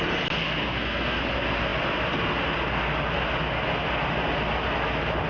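Commercial conveyor dishwasher running: a steady, loud rush of spraying water over a low motor hum.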